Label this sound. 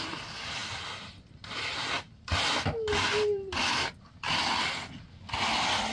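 trowel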